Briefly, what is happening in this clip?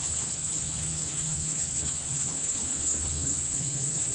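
Steady, high-pitched buzzing of an insect chorus in summer vegetation.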